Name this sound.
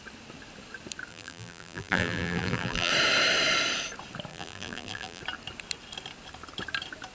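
scuba bubbles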